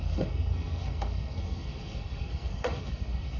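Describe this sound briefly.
Irregular sharp metallic clicks and taps as a wrench and hardware are worked against the terminals and sheet-metal box of an AC condenser's electrical compartment, over a steady low rumble.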